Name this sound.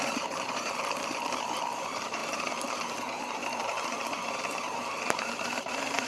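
hand mixer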